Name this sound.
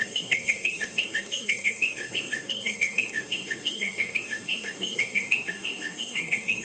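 chirping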